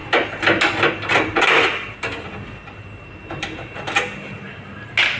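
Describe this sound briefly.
Irregular clicks and knocks of plastic and metal as a video card is worked loose and pulled from its slot inside a desktop computer case.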